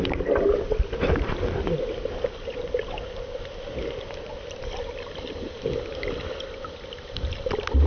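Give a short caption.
Sea water sloshing and gurgling around a GoPro Hero 3's waterproof housing as it bobs at the surface and goes under, muffled and murky.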